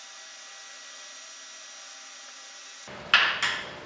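A few seconds of faint steady hiss, then near the end a sudden loud scrape and clatter as the pastry brush and the small bowl of egg wash are put down on the worktop.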